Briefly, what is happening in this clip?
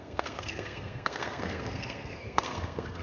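Badminton rally: rackets striking a shuttlecock again and again, sharp hits scattered through the rally, over faint voices in the hall.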